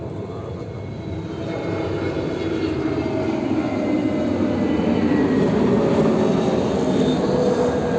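A passing vehicle, heard as a rumble that swells slowly to a peak about five and a half to seven and a half seconds in and then begins to fade, with faint tones drifting gradually lower.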